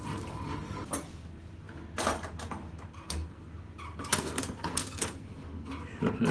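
Stainless-steel cutlery clinking and rattling in a kitchen drawer's tray as a hand rummages through it: scattered sharp clicks, busiest about three and a half to four and a half seconds in.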